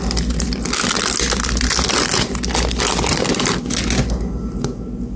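Crinkling of a foil trading-card booster-pack wrapper being handled, in a run of crackling from about a second in until about four seconds in.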